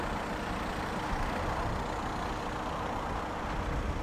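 Steady low rumble of motor vehicles running, with a faint steady hum under it.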